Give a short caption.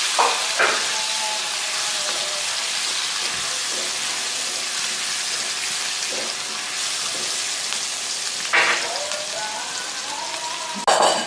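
Sliced shallots and garlic sautéing in melted margarine in a nonstick wok until fragrant.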